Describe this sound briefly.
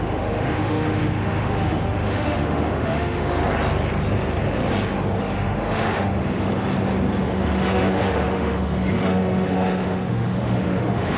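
Helicopter flying overhead: a steady low rotor and engine drone with a rhythmic chop from the blades.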